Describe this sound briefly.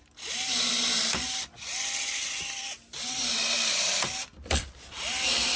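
Milwaukee cordless blind rivet tool setting aluminium pop rivets through a plastic front splitter.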